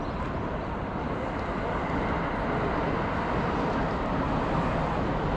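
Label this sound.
traffic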